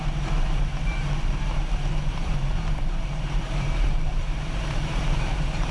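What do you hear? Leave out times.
Harley-Davidson Street Glide's V-twin engine running steadily under way, mixed with wind noise on a camera mounted behind the windshield.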